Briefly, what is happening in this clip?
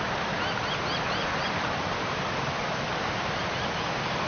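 Steady rushing outdoor noise with wild birds calling over it.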